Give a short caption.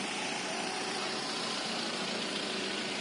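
Road traffic: a line of SUVs and motorcycles driving past with their engines running, a steady mix of engine and tyre noise.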